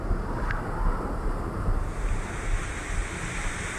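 Water rushing along a waterslide under a sliding rider, with heavy wind on the microphone: a loud, steady rush over a low rumble.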